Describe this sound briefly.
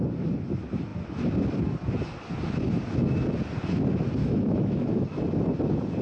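Boeing 777 jet engines running loud as the airliner rolls along the runway.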